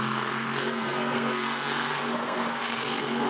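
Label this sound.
monster truck engine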